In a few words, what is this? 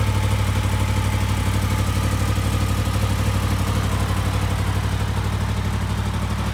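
motorcycle engine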